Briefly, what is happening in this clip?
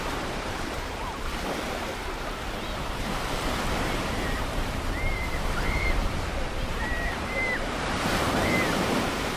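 Small waves washing onto a sandy beach.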